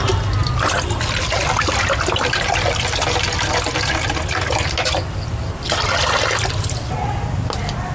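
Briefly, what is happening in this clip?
Water scooped up in a plastic jar and poured back into a plastic basin of live climbing perch, splashing in several bursts.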